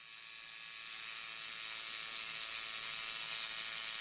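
Electric tattoo machine buzzing steadily, fading in over the first couple of seconds and then holding.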